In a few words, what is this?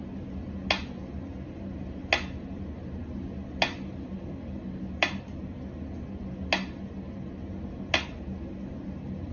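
metronome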